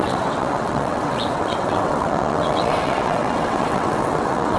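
A few short, high bird chirps near the middle, over a faint steady background hiss.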